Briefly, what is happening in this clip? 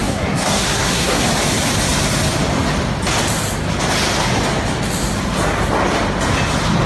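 Cordless drill driving screws into a sheet-steel filing cabinet.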